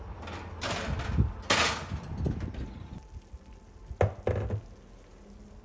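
Scraping and rattling as a glass baking dish is slid onto a metal oven rack, then two sharp knocks about four seconds in as the glass dish is set down on a wooden countertop.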